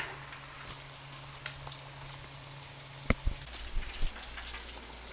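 Battered chicken deep-frying in hot oil in a stainless electric deep fryer, a steady bubbling sizzle with small pops. A sharp click comes a little past three seconds in, followed by a few louder bumps.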